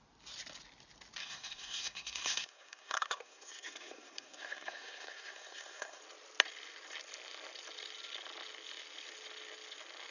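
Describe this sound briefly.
Forged aluminium piston crown being wet-sanded by hand with 600-grit wet and dry paper and lubricant: a steady scratching of abrasive paper rubbing over the metal, with a few sharp clicks. This is the first sanding stage toward a mirror-polished crown.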